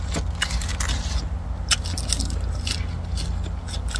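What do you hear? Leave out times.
Close-up chewing of crunchy raw vegetables dipped in chili sauce, with many short crisp crunches scattered throughout, over a steady low hum.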